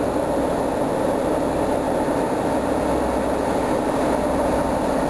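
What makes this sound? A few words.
diesel locomotive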